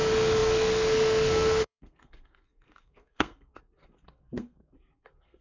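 A loud burst of TV static with a steady beep tone for about two seconds, a glitch transition effect, which cuts off suddenly. Then scissors snip and crunch at the packing tape and cardboard of a shipping box in scattered quiet clicks.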